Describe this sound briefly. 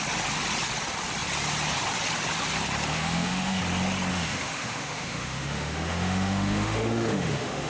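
Steady hiss of rain and water spray around a vehicle driving on a wet road.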